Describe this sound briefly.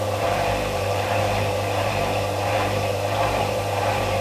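Hotpoint WM63 washing machine running its spin-rinse: a steady motor and pump hum with several steady tones.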